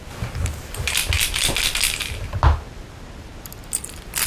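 Close crackling rustle of fabric and bedding being handled next to the microphone, in two stretches, with one dull thump about two and a half seconds in.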